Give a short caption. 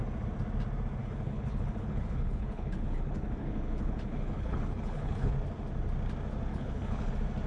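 Semi truck's diesel engine running steadily, heard inside the cab as the truck creeps across a dirt lot.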